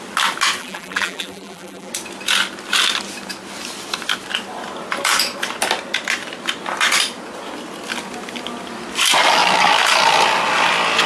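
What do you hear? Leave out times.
Beyblade metal spinning tops (Burn Phoenix 135MS and Quetzalcoatl 90RF) being handled, with scattered plastic and metal clicks.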